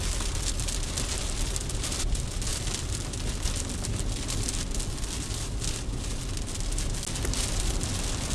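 Heavy rain pattering on a moving car's windscreen and roof, heard from inside the cabin over a steady low rumble of road and engine noise.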